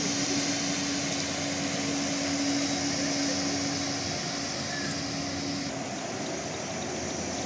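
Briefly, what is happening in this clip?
Trolleybuses moving along a city street: a steady electric-drive hum over tyre and traffic noise.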